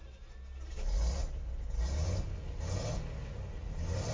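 A 1966 Chevrolet truck's 327 small-block V8, just started, idling and then revved four times about a second apart, each rev swelling and dropping back.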